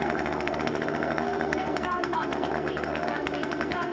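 Kanto KT-CS1700 chainsaw's small two-stroke engine running steadily after being started, at a constant speed with no revving.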